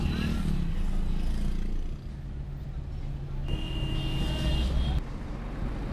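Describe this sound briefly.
Steady engine hum and road noise of a car driving along a busy road, heard from inside the vehicle, with traffic passing.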